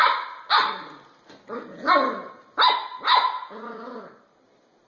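A puppy barking: about six short, high barks in quick succession, each dropping in pitch, the last one drawn out a little longer.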